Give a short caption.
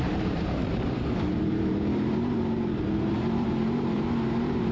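Dirt Late Model Sportsman race car's 602 crate V8 heard from inside the cockpit at racing speed, its pitch rising and falling over and over with the throttle.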